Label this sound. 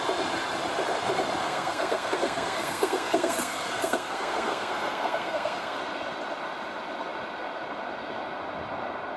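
train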